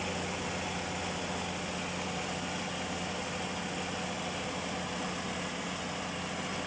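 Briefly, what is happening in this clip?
Freshly overhauled Perkins 2200 series diesel genset engine running steadily at constant speed, with a thin, steady high whine over its drone.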